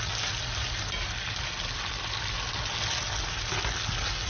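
Diced pork, shrimp and vegetables stir-frying in black bean sauce in a frying pan: a steady sizzle, with the scrape and tap of a spatula stirring the pan a few times.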